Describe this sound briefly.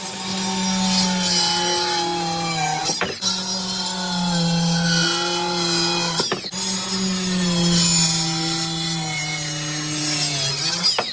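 A power tool running in long stretches.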